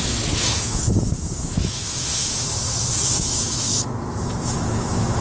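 Air hissing steadily out of a nail puncture in a car tyre's tread. The hiss cuts off sharply about three and a half seconds in, as a silicone-coated screw is pressed into the hole and plugs it.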